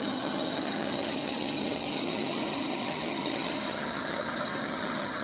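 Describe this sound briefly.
Gas torch flame burning with a steady rushing hiss, used to melt lead and join a battery's inter-cell connector.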